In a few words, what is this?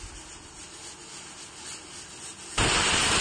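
pressure cooker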